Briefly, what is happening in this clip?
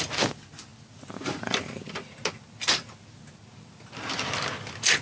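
Handling and movement noises: scattered rustling with about five sharp clicks or knocks.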